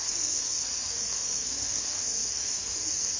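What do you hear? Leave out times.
Steady high-pitched insect buzz, with faint murmuring voices of people underneath.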